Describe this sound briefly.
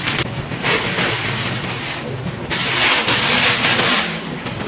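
Plastic wrapping being pulled off a new couch, crinkling and rustling in irregular bursts.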